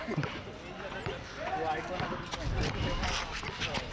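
Basketball bouncing on a hard outdoor court: about five sharp bounces, roughly a second apart, with players' voices around.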